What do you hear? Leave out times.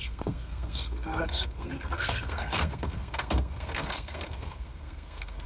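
Scattered clicks and light rattles of hands and a tool working at the truck cab's overhead radio panel, over a low steady hum in the cab.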